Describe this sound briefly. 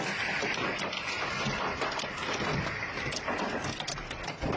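Heavy hail falling: a dense, unbroken clatter of hailstones striking the ground and hard surfaces around.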